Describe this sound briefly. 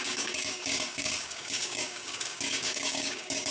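Great Northern Little Bambino kettle popcorn machine popping corn in hot coconut oil.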